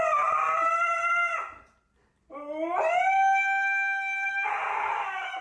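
Husky-type dog howling: two long howls, each rising in pitch and then held steady, with a short break between them; the second turns raspy near the end.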